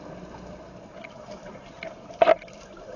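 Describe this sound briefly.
Underwater sound heard through a GoPro housing: bursts of bubbling and gurgling from scuba divers' exhaled air.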